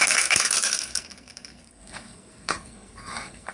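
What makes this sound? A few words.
marbles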